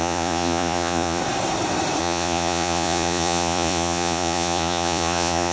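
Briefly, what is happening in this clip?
Steady, loud roar of a stir-fry kitchen, like a high-pressure gas wok burner running, with no clear breaks.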